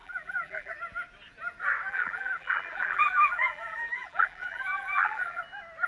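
Excited dogs yelping and whining as they wait to run, many short high calls overlapping, growing thicker and louder from about two seconds in.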